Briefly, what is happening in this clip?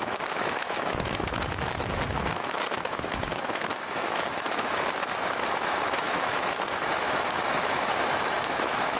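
Steady rush of wind and engine noise in the open cockpit of a PT-13 Stearman biplane with its Lycoming R-680 radial engine running. Deeper gusts of wind buffet the microphone a few times.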